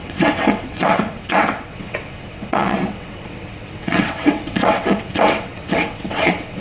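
Kitchen knife slicing red and green chillies on a bamboo cutting board: a string of knife strikes on the wood, about two a second, with a short pause about two and a half seconds in.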